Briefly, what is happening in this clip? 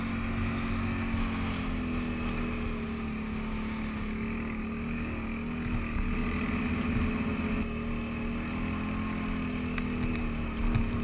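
Can-Am Renegade 800 ATV's V-twin engine running at trail speed, its pitch easing off and picking up again several times as the throttle changes.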